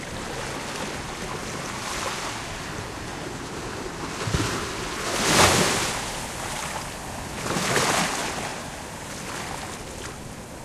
2. waves, close recording, beach, portugal
A very close recording of waves coming to the beach. I did it to get more details on the small differenc sounds waves are producing.
portugal, water, shore, sea, beach